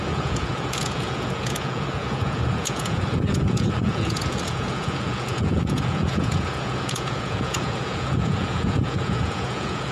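Wind buffeting the microphone in uneven gusts over a steady background hum, with a few faint clicks.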